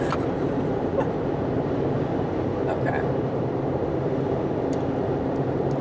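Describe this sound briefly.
Steady road and engine drone inside a car cabin at highway speed.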